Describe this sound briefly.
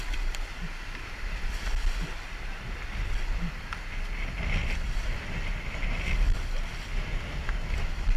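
Fast-flowing Ganges river water rushing past, with wind buffeting the action camera's microphone in an uneven low rumble.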